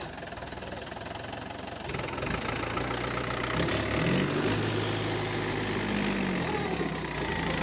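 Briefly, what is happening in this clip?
Mahindra 575 DI tractor's four-cylinder diesel engine revving up and dropping back repeatedly as it pulls a loaded trailer through deep mud under heavy load.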